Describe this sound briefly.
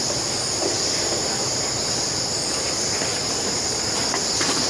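Steady, high-pitched insect chorus of crickets or cicadas.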